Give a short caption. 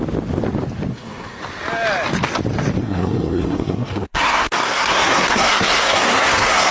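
Skis sliding over packed snow, with wind rushing across the microphone while skiing downhill.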